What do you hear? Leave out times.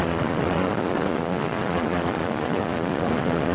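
Steady rush of water and wind buffeting the microphone aboard a moving motorboat, with a faint engine drone underneath.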